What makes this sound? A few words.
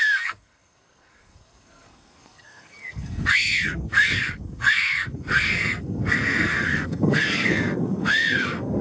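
fox whistle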